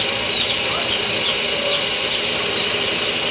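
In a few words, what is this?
rooster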